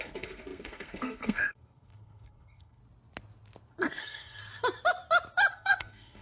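A person laughing in a quick run of about five short, high-pitched bursts, a little past the middle.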